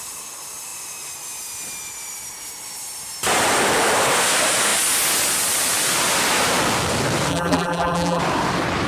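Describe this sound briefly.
Carrier jet aircraft engines on a flight deck. First a high turbine whine.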